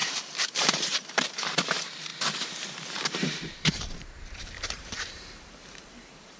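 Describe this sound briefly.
Footsteps in MSR Lightning Ascent snowshoes crunching in snow.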